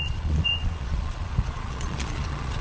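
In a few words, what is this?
outdoor ambience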